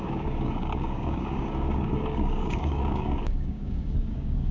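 Wind rumble on the microphone of a bike-mounted camera, with tyre and road noise from a road bicycle riding slowly. The steady hiss over it cuts off suddenly about three and a half seconds in, leaving the low rumble.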